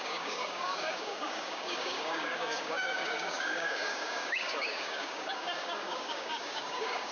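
Small Bolognese dog vocalizing among the talk of people, with one long high note about two seconds in that jumps up in pitch before it stops.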